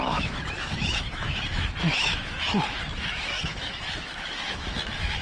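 Many seabirds calling at a nesting colony, heard over a steady low rush of wind on the microphone. There is a short louder noise right at the start.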